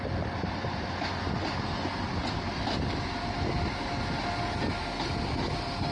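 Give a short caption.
Transport for Wales Class 175 diesel multiple unit passing close by, its diesel engines running under a steady rumble.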